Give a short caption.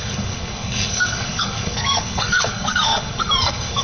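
Five-week-old bullmastiff puppies whimpering.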